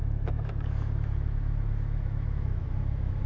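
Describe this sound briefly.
Motorcycle engine running under wind rush while riding.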